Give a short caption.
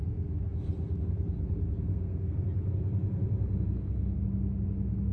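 Steady low rumble of engine and road noise inside a moving bus.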